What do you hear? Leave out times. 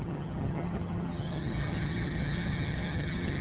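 E5 series Shinkansen heard from inside the car: a steady low running rumble as the train rolls slowly along the platform.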